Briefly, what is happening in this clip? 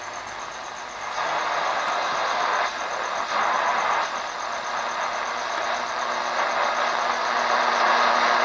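AM radio static from a Sonatec PRI-037U portable receiver as its tuning knob is turned between stations.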